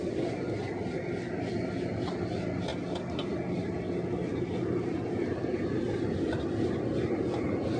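Gas wok burner and range hood making a steady, loud rush. Over it, a metal ladle and spatula scrape and clink against a steel wok as noodles are stir-fried.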